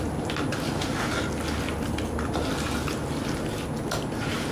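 Wet squelching and squishing of hands kneading rohu fish pieces in a thin, watery masala paste in a steel bowl, with irregular small clicks and one sharper tick a little after four seconds in.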